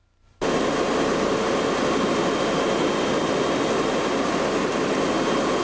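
Steady rushing cabin noise of an aircraft in flight, with a faint steady whine, starting about half a second in after a brief silence.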